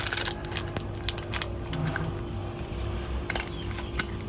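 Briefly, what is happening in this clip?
Packaging crinkling and rustling as it is handled.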